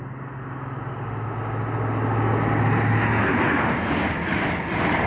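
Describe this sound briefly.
A Great Western Railway HST (InterCity 125) approaching at speed and running through the station without stopping.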